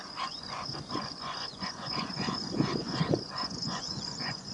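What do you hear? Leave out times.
Insects trilling in a steady, high, fast-pulsing chorus, with scattered faint low sounds underneath.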